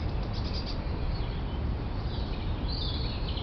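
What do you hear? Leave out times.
Several small songbirds singing and calling, with short high chirps and phrases coming on and off, over a steady low background noise.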